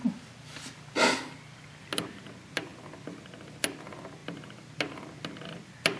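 Light metallic clicks, about one a second, as the steel gears and shafts of a Maico 500 two-stroke's gearbox are handled and turned by hand in the split crankcase. A brief rubbing noise comes about a second in.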